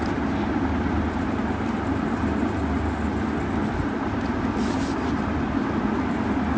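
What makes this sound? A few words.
pencil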